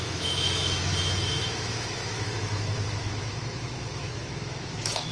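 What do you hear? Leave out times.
Steady low mechanical hum in the room.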